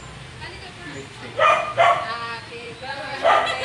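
A dog barking four times in two quick pairs, over people chatting.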